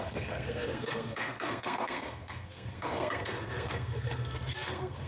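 A metal ladle stirs rice into boiling water in an aluminium pot, knocking and scraping against the pot's sides in irregular clinks.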